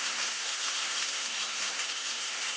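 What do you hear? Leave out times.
Homemade rail draisine running along overgrown track: a small engine and the wheels on the rails, with bushes brushing against the vehicle.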